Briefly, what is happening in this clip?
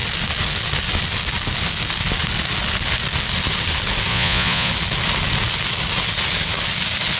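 Campfire burning fresh green cedar boughs: a steady hiss and sizzle with scattered small crackles.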